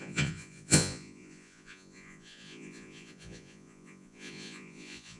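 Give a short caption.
A kitten purring steadily, a low rumble that goes on throughout.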